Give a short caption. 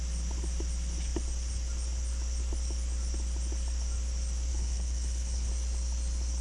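A steady high-pitched chorus of field insects chirping in the grass.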